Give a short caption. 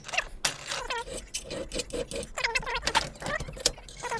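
Hand file scraping on a steel chipper-shredder knife clamped in a bench vise, sharpening its rolled-over edge, in quick repeated strokes with squeals. Later the metal clinks and rattles as the knife is shifted in the vise jaws.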